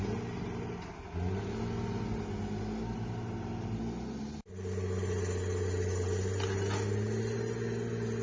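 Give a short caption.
Heavy diesel machinery running.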